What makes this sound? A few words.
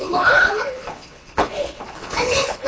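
children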